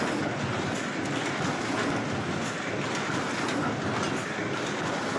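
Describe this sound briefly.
Heidelberg SBB cylinder press, a flatbed cylinder letterpress, running: a steady, rhythmic mechanical clatter as the bed travels back and forth and the sheet grippers cycle.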